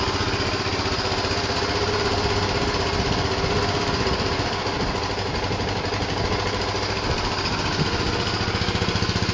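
Harley-Davidson MT350 military motorcycle's single-cylinder Rotax engine idling steadily with an even, rapid beat. It runs cleanly, with no odd noises.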